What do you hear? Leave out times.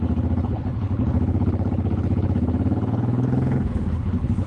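Motorcycle engine running under way at highway speed, heard from the rider's seat. Its pitch climbs as the bike accelerates and drops back at each brief easing of the throttle or gear change.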